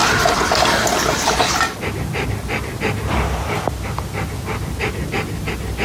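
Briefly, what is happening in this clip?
Akita panting.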